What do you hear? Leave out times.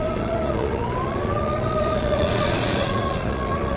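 Compressed air rushing through a dryer vent-cleaning hose pushed up the vent, a steady hiss with a wavering whine that glides up and down in pitch.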